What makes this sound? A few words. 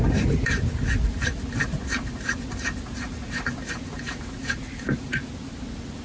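model parts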